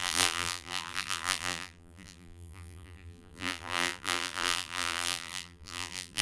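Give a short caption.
Plastic jewellery packaging crinkling and rustling in handling.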